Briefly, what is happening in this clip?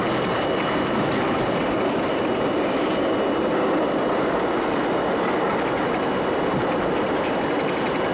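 Budd-built R32 subway train running at speed through a tunnel, heard from inside the front car: a steady, loud rumble of wheels on rail with a few faint high steady tones above it.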